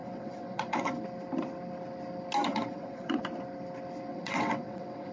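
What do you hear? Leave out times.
Glass canning jars clinking and knocking against the jar lifter, each other and the stainless pressure canner as they are lowered in one by one: a string of irregular clinks.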